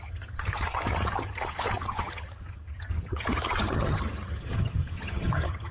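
Water sloshing and splashing, with irregular clicks and knocks of rod and reel handling, as a hooked trout is played and reeled in. A few heavier low thumps come near the end.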